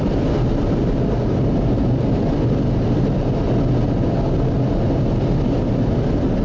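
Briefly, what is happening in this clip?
Steady low rumble of a car driving at highway speed, heard inside the cabin: engine and road noise with a constant low hum.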